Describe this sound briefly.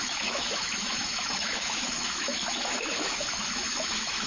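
Steady trickle of running water.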